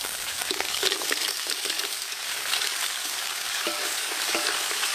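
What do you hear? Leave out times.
Chillies and garlic sizzling in hot oil in a wok, stirred with a metal spatula that scrapes against the pan now and then.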